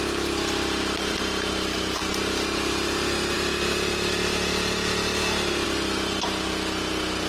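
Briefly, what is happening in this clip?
Honda 5.5 hp single-cylinder four-stroke engine running steadily, driving a homemade log splitter's hydraulic pump.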